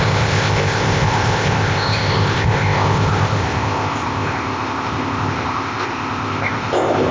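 Steady low hum and rumble of workshop machinery running, easing off about three and a half seconds in and picking up again about six and a half seconds in.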